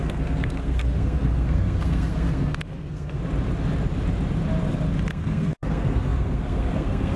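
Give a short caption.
Vehicles driving along a street with a steady low engine rumble: first an SUV pulling a trailer loaded with an old truck.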